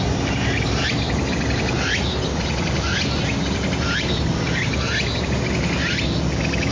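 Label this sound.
animal calls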